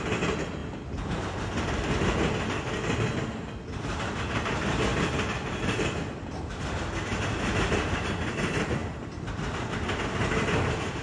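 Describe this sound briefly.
Freight train of autorack cars rolling past close by.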